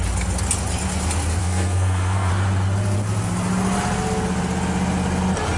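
1967 Pontiac Grand Prix's 400 cubic-inch V8 running under way, heard from inside the cabin with road noise. The engine note holds steady, its pitch shifts slightly about three and a half seconds in, and it dips briefly near the end.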